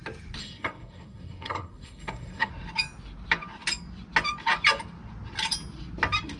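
A metal hand tool clicking and scraping against a van's rear brake disc and hub in a quick, irregular string of short metallic clinks, some with a brief ring.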